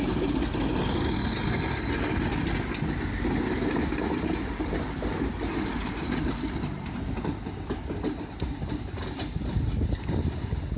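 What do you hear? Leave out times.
ST44 (Soviet-built M62) diesel locomotive's two-stroke V12 engine running loud as it passes at close range.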